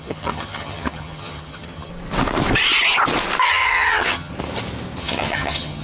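A chicken gives one loud call about two seconds long, in two parts, a little over one and a half seconds in. Footsteps crunch on dry leaf litter before and after it.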